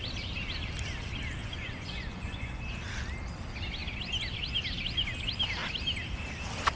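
Small birds chirping, many short falling notes in quick succession, over a steady low rumble.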